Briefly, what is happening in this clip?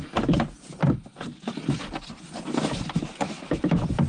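Hard plastic airbox parts handled by hand.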